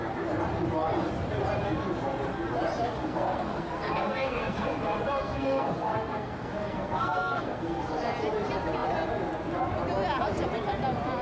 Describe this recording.
selling sound in the Sunset Market, Sony ECM-MS907, Sony Hi-MD MZ-RH1